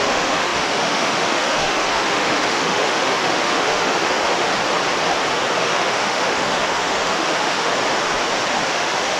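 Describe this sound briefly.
Cascading water from nearby waterfalls, a steady, even rush of running water.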